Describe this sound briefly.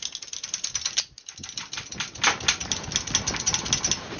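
Rapid mechanical clicking and rattling from a wheeled engine hoist being worked by hand while it holds a drum sander in lifting straps.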